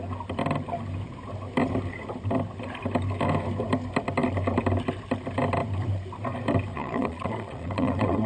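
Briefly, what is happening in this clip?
Water lapping and splashing against the hull of a sea kayak under way in light chop, rising and falling unevenly.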